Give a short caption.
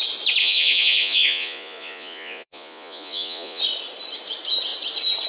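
Songbirds singing.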